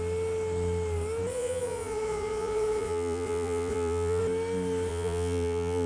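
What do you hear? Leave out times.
Random orbital sander running at speed with a steady high whine, scuff-sanding cured fiberglass on a car hood scoop.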